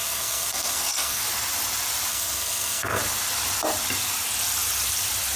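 Potato pieces deep-frying in hot oil in a metal kadai, a steady sizzle, with a metal ladle stirring and knocking against the pan a few times.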